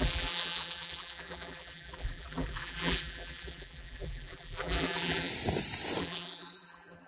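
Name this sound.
grass rustling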